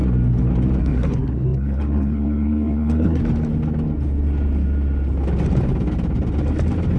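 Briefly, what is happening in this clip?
Jeep Wrangler JK's V6 engine driving hard on a dirt track, its pitch climbing and falling back several times as it revs and shifts.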